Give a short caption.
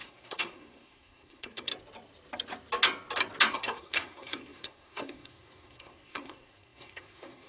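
Irregular clicks, taps and light rattles of an Onan generator's carburetor and its linkage being worked loose and handled: small metal and plastic parts knocking together, with a few sharper knocks.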